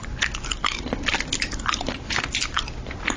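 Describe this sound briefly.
Close-miked chewing of fruit jelly candy, with lip smacks and mouth clicks coming in irregular clusters throughout.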